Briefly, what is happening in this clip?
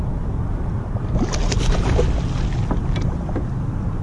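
Wind rumbling on the microphone over choppy water slapping against a kayak's hull, steady throughout.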